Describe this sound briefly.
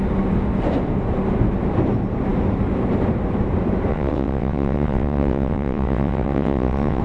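Abukuma Express 8100 series thyristor phase-controlled AC electric multiple unit running along the line: steady wheel-on-rail rumble with a steady electrical hum and a few short knocks.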